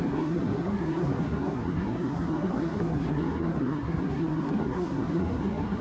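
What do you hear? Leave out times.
Steady road and engine noise inside a car's cabin while it is driven at speed, a low even rumble with tyre hiss.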